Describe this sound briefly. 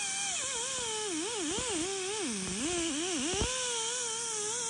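Pneumatic die grinder with a wire wheel brush scrubbing rust off a car's wheel hub face: a high whine over a steady hiss of air. Its pitch dips several times as the brush is pressed against the hub.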